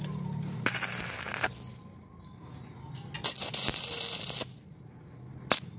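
Stick-welding arc crackling in two short bursts of about a second each as tack welds are struck on angle iron, then a sharp click near the end. A steady low hum runs underneath.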